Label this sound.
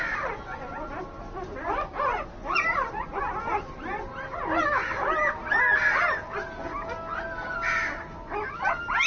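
puppies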